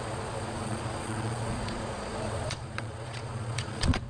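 Bolt action of an Umarex Gauntlet 30 PCP air rifle worked by hand to load a pellet: a sharp metallic click a little over two and a half seconds in, then a few lighter clicks near the end, over a steady low background hum.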